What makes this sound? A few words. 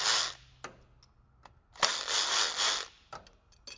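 power tool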